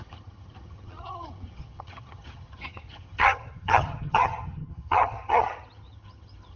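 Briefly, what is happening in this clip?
Geese honking repeatedly through the first part.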